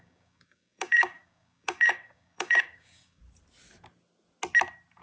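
Spektrum NX radio-control transmitter giving five short, high-pitched beeps, irregularly spaced, as its scroll roller is worked to step through the menus.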